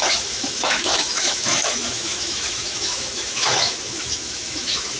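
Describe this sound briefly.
Water running steadily from a kitchen tap.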